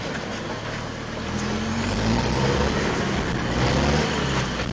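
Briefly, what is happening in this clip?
Mitsubishi L200 pickup's engine and exhaust heard from inside the cab while driving a rough track, over steady tyre and road noise.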